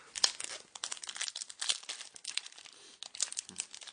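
Foil Yu-Gi-Oh booster pack wrapper crinkling as it is worked open by hand: a rapid run of sharp crackles.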